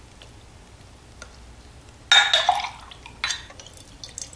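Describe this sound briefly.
A glass measuring cup clinks against a stainless steel pot and a strainer as melted lard is scooped.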